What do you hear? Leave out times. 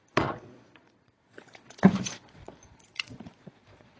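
Handling noise from a camera being carried and set down: irregular knocks, rustles and small clinks.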